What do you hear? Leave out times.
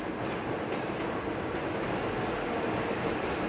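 Hankyu 1000 series electric commuter train pulling away and running past, getting louder as it picks up speed, its wheels clicking over the rail joints, with a steady motor whine.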